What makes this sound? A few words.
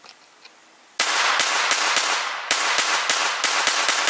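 rifle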